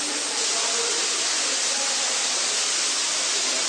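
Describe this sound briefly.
Steady rushing noise of an underground waterfall pouring down inside a rock cave.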